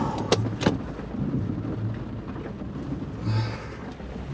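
Inside the cabin of a Geo Metro, the 1.0-litre three-cylinder engine running with rain and the windshield wipers going; the engine is running smoother and quieter on a newly replaced fuel injector. Two sharp clicks come about half a second and half a second in, and a short squeak about three seconds in.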